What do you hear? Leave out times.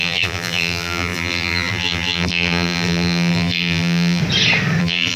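Wild birds chirping and calling: many short, high chirps, some in quick runs, scattered through the whole stretch over a faint low background hiss.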